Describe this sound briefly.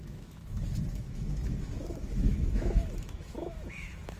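A flock of domestic pigeons cooing repeatedly while pecking at scattered grain, with scattered light clicks of beaks on the ground.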